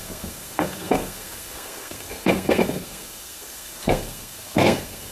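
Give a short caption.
Wooden parts of a spinning wheel knocking and clunking together as the wheel base is set into its L bracket: about ten scattered thuds.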